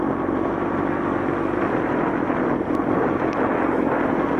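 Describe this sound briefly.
Motorcycle engine running steadily while riding along a gravel road.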